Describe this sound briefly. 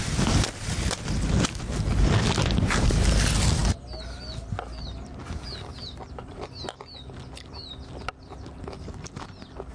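Small birds chirping over and over, short high falling chirps, with light clicks of handling and utensils.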